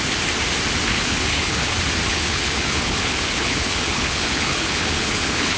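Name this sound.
rain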